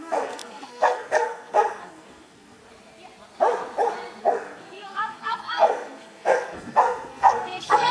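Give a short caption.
A dog barking repeatedly as it runs, in quick clusters of short barks with a few brief pauses.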